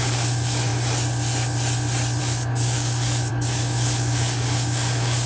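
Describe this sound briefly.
Airbrush spraying paint, a hiss that pulses regularly, over a steady low hum.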